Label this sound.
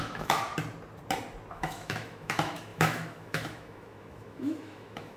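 utensil on bowl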